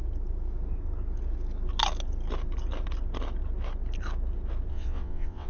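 Close-up crunching and chewing of a tortilla chip, with one loud crunch about two seconds in and smaller crunches after it, over a steady low rumble.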